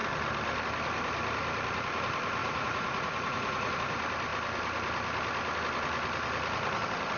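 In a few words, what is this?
diesel engine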